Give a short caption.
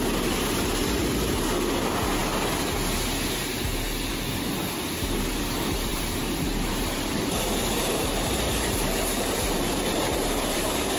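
Pressure-washer wands spraying water onto a semi truck in an enclosed wash bay: a steady, loud rushing hiss with a machinery hum underneath.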